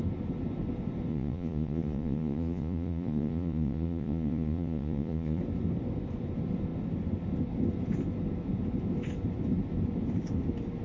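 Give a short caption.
Steady cabin noise inside an Airbus A320neo on descent: a low, even roar from its Pratt & Whitney PW1100G engines and the airflow over the fuselage, with a faint steady hum.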